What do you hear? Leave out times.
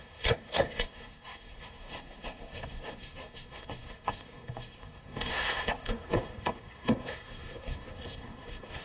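Hand Phillips screwdriver tightening screws into a metal trim plate: scattered sharp clicks and scraping of the tool in the screw heads.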